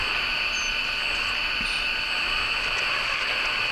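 Steady, high-pitched insect chorus, with no other distinct sounds.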